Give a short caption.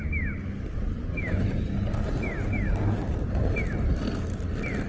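Audible pedestrian crossing signal chirping in the Japanese 'piyo' / 'piyo-piyo' pattern.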